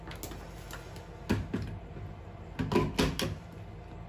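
Hard plastic clicks and knocks from a hand blender being fitted onto its chopper bowl and its button pressed, a few sharp ones about one and a half seconds in and a quick cluster around three seconds. The motor never starts: the blender isn't plugged in.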